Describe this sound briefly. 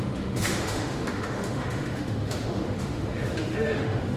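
Indistinct voices and scattered knocks and footsteps echoing in a large hall.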